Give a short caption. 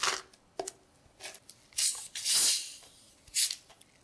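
Handheld electric mixer running inside a hollowed pineapple, blending the flesh.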